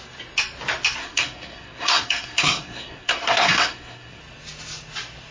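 A small wooden door rattled and pushed by hand against its engaged voice-controlled lock, giving a string of sharp knocks and clatters, loudest about two and three and a half seconds in: the lock is holding the door shut.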